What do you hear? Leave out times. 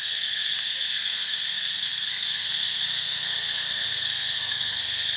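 Dense, unbroken chorus of insects, high-pitched and steady, with several constant pitches layered together.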